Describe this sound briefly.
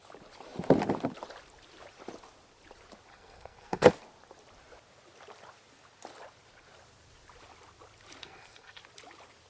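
Canoe being loaded at the shore: footsteps on sand, and the scuffs and clicks of packs and a paddle being handled.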